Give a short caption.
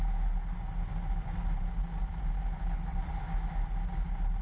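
A 2013 Toyota FJ Cruiser driving steadily on a snow-covered road, heard through a camera mounted on the outside of the vehicle: a heavy, even low rumble of engine, tyres and wind with a steady hum on top.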